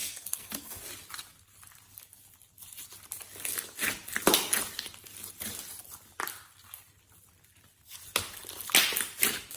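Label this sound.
slime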